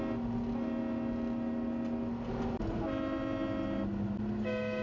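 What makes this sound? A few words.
vehicle horn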